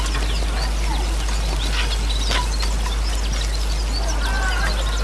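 Onions frying in a small cast-iron potjie pot over a wood fire, a soft steady sizzle with light scraping of a spatula as they are stirred. Birds call in the background, with a held call near the end.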